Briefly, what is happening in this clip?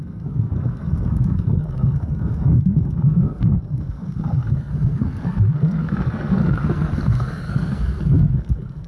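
Muffled underwater sloshing and gurgling from a camera held underwater, a low rumble that rises and falls unevenly.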